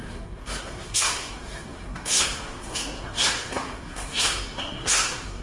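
A boxer's sharp hissing exhales, about one a second, as he throws punches and slips, ducks and turns under a swinging slip bag.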